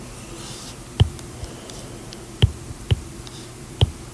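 A stylus tip tapping on a tablet's glass screen while handwriting: a handful of short, sharp clicks at uneven intervals, with faint room tone between them.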